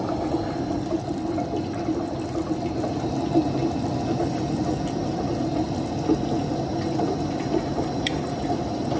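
Sugar syrup for bee fondant boiling in a pot on a gas burner during its foaming stage: a steady bubbling rush that holds level throughout.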